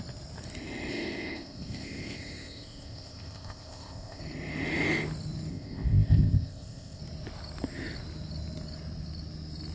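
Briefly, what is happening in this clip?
Insects calling in a steady, evenly pulsing high-pitched chorus.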